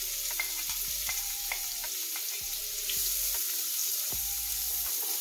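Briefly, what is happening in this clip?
Chopped onions sizzling in hot oil in a frying pan, with a spatula repeatedly tapping and scraping against the plate and pan as the onions are knocked off the plate and stirred.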